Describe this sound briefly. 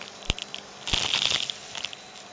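Vacuum cleaner hose with no attachment sucking up shell fragments, plastic beads and bits of straw from carpet: repeated bursts of crunching, crackling rattle as the debris is pulled through the hose, over the steady suction rush and hum of the vacuum motor.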